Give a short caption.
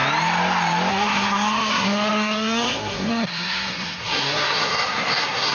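Rally car engines revving hard, pitch climbing and dropping again and again through gear changes and lifts, with tyres squealing through the corners.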